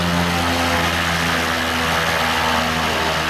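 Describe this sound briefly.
Pilatus PC-6 Porter's turboprop engine and propeller running on the ground: a steady, loud drone with a whine, its tones drifting slightly in pitch.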